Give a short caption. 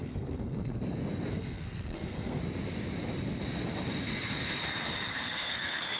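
Boeing B-52 Stratofortress's eight Pratt & Whitney TF33 turbofan engines at takeoff power as the bomber lifts off and climbs past.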